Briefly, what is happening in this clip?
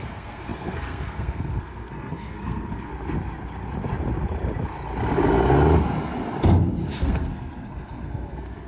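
Heavy diesel dump truck running.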